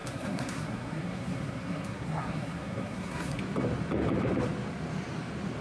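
Kitchen knife cutting a jalapeño pepper open on a countertop to take the seeds out: light clicks and wet squishing, with a louder burst of rapid noise just under a second long about three and a half seconds in.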